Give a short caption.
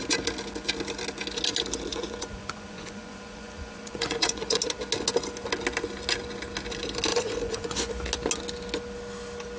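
Plastic and metal parts of an opened CD player's chassis and tray loading mechanism being handled and fitted: irregular clicks and taps with quieter rustling between them, over a faint steady hum.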